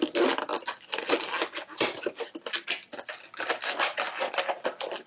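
Inflated latex modelling balloons rubbing and squeaking against each other and the hands as they are twisted and tied off: a quick, irregular run of short squeaks and rubs, one louder than the rest about one and a half seconds in.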